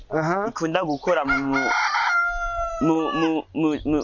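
A rooster crows once in the background, about halfway through, its call ending in a long, slightly falling note. A man is talking before and after it.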